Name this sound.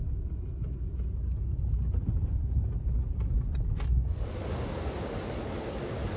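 flowing water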